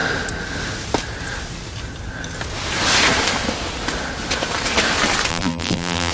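Rustling of winter clothing and gear handling inside an ice-fishing tent, with a few small clicks. A sharp knock about five and a half seconds in comes as a metal thermos is picked up from the folding table.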